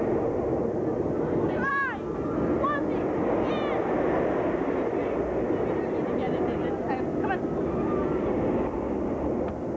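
Busy crowd chatter over a steady din, with a few raised voices about one and a half, two and a half and three and a half seconds in.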